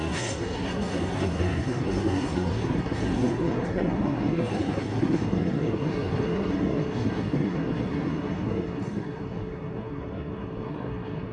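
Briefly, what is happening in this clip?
Two EMD diesel locomotives hauling covered hoppers past, their engines running steadily under load.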